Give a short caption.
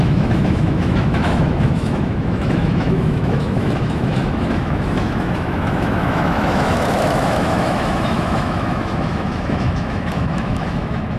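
Escanaba & Lake Superior freight train's cars rolling past: a steady rumble and clatter of steel wheels over the rails.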